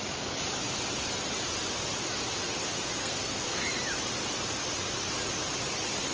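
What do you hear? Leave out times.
Waterfall rushing steadily: an unbroken, even wash of falling water.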